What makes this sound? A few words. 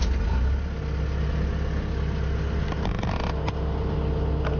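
telehandler engine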